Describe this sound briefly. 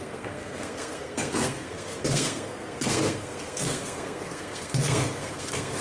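Plastic wrapping on a rolled foam mattress crinkling and rustling as it is pulled open by hand, in several irregular bursts.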